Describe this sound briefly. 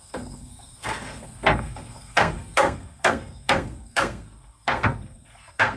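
Hammer driving nails into wooden wall boards.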